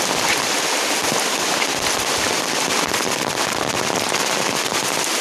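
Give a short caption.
Steady rain, with many separate drops ticking close by; it swells briefly a few times.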